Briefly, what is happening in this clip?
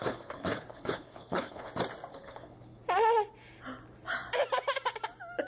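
A baby laughing.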